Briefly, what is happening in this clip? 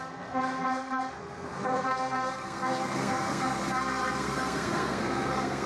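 Truck and tractor horns sounding again and again, many overlapping toots of different pitches, over the running diesel engines of a slow line of lorries, tractors and other working vehicles driving past.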